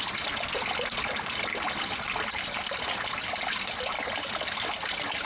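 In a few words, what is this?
water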